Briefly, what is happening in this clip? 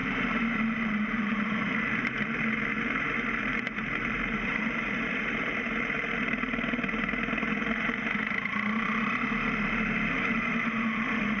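BMW F650 GS motorcycle riding at a steady town-traffic pace, heard from a camera mounted by the front wheel: a continuous engine drone whose pitch drifts gently up and down as speed changes, mixed with road and wind noise.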